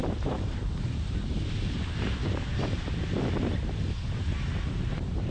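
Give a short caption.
Wind buffeting the microphone in an uneven, gusty rumble, over the steady wash of surf breaking on a sandy beach.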